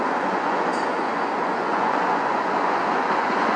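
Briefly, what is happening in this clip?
Freight train's enclosed autorack cars rolling past.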